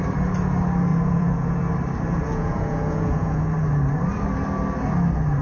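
Car engine heard from inside the cabin while driving, holding fairly steady revs with small rises and dips in pitch, then falling to a lower note near the end, over a steady rush of road and wind noise.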